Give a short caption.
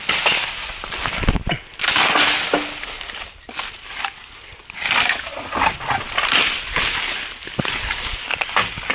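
Dry leaf litter and brush crunching and crackling underfoot as someone pushes through undergrowth.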